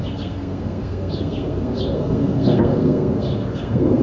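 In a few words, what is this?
bird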